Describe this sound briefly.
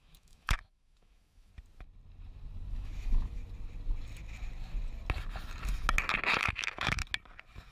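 Low road rumble of a moving van, broken by several bursts of close scraping and rustling right at the microphone as the camera is moved and rubbed against things, with scattered clicks.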